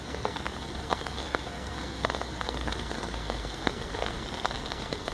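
Steady rain falling, a dense scatter of small drop ticks over an even hiss.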